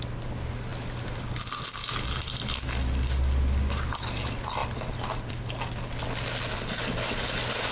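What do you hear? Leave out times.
Close-miked eating of a crispy fried spring roll.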